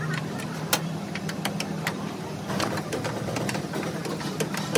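A motor running steadily with a low hum, with irregular sharp clicks and taps over it.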